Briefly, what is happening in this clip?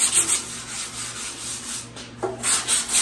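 Sandpaper on a hard hand sanding block rubbed in quick back-and-forth strokes over cured metal glaze putty on a primered motorcycle fuel tank, knocking down the high spots over a small dent so only the low stays filled.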